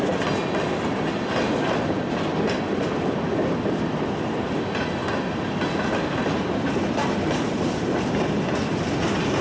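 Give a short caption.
Freight cars of a long freight train rolling past close by: tank cars, boxcars and a centerbeam flatcar. A loud, steady rumble with the rapid clicking of wheels over the rail joints.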